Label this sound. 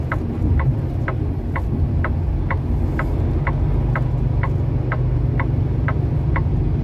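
turn signal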